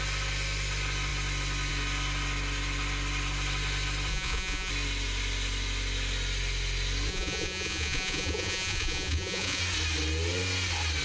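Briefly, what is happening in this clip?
Freshly rebuilt Nissan 200SX turbocharged four-cylinder engine running on its first start.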